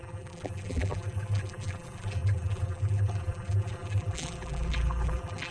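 Pots of green vegetables boiling on an induction cooktop over a steady low hum. A few sharp clicks and taps of chopsticks against the steel pots come through, the loudest about four seconds in.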